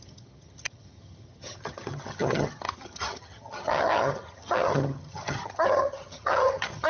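A dog barking repeatedly, starting about one and a half seconds in and building to about six loud barks over the last five seconds.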